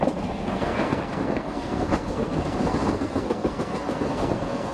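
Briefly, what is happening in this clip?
Freight train cars, autoracks among them, rolling past at speed close by.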